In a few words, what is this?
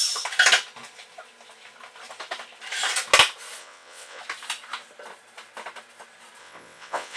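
circular saw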